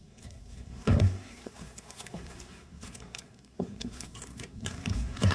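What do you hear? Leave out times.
Soft pale green slime being squished, stretched and pressed by hand, giving crackly clicks and pops as it pulls and folds.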